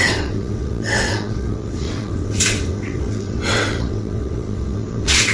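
A person breathing hard while exercising: five short, noisy breaths about a second apart, over a faint steady low hum.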